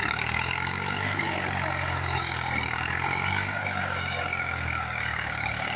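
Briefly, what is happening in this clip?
Eicher 485 tractor's diesel engine labouring under load as it pulls through deep mud, its note rising and falling as the throttle and load change.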